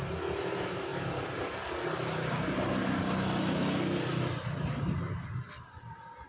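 Honda PCX 160 scooter's single-cylinder four-stroke engine ridden past close by. It grows to its loudest about halfway through, then fades away.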